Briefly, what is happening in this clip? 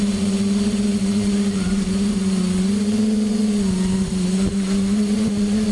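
Homebuilt multirotor drone's motors and propellers humming steadily, heard loud and close from its onboard camera.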